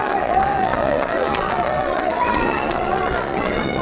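Crowd of spectators, many voices shouting and talking over one another at once.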